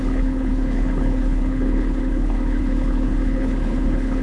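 Steady hum with a faint hiss underneath, unchanging throughout, with a short click at the very start and another at the very end.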